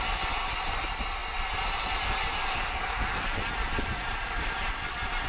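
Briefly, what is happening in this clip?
Wind buffeting the microphone of a handlebar-mounted camera on a road bike riding at speed, with tyre and road noise underneath: a loud, steady, flickering low rumble that does not let up.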